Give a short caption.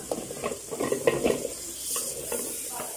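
Chunks of raw bottle gourd dropped into a metal pot of hot frying masala.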